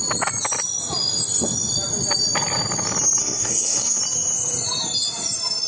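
Passenger train of blue Indian Railways coaches rolling along the track, its wheels squealing on the rails in several steady high pitches over a low rumble, with clicks of wheels over rail joints.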